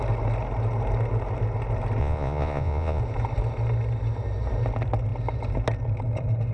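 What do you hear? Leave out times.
Steady, loud wind buffeting on a handlebar-mounted GoPro's microphone as a bicycle rides along, a low rumbling rush with a few short knocks from bumps in the path.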